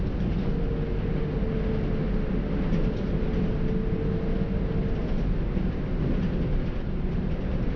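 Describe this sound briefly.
Volvo B7R bus running along the road: steady diesel engine and road noise.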